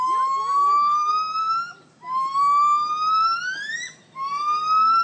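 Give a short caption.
Female gibbon calling.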